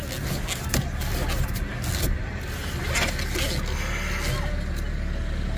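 Steady low rumble of a car's engine idling, heard from inside the cabin, with a few faint clicks.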